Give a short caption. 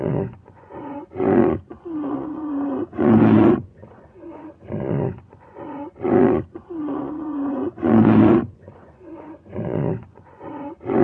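Rhinoceros vocalising: short, loud, harsh grunts alternating with longer growling calls of wavering pitch.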